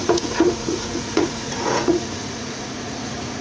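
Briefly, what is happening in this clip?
Chopped onion sizzling in hot oil in a nonstick pot.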